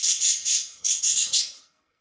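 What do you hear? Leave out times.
Small caged parrots chirping in short high bursts, with a rooster crowing several times, its long falling calls the loudest sounds.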